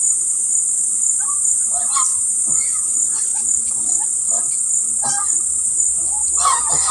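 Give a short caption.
A flock of domestic geese honking at a person they are squaring up to, a sign of their aggressive mood. The calls start scattered.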